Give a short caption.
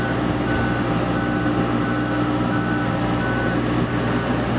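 Marine Travelift mobile boat hoist on the move, its engine running steadily under a regular, repeating high warning beep.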